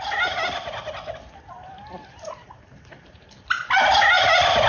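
Domestic turkey gobbling twice: a rapid warbling call at the start, and a louder one about four seconds in. Softer bird calls come between.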